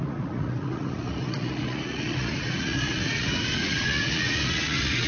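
LEGO Mindstorms EV3 robot's electric drive motors whining as the robot accelerates, the whine climbing steadily in pitch and growing a little louder as its speed increases.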